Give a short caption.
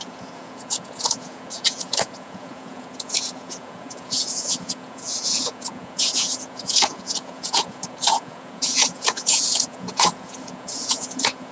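Yarn strands being pulled out of and pressed into the slits of a cardboard braiding wheel: irregular short scratchy rustles of yarn against card, with scattered sharp clicks.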